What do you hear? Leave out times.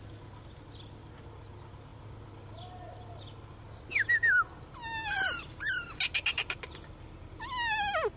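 Parrot whistling and calling.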